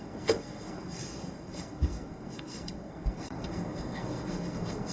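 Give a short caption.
Hands handling a Keychron K2V2 keyboard case and its sound-absorbing sheet: soft rubbing and rustling, with four short plastic clicks and taps.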